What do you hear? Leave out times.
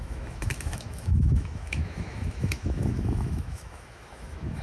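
Soft rustling and handling sounds as butterfly pea flowers are picked off the vine into a bowl.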